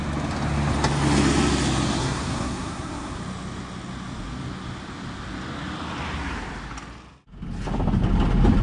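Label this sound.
bus engine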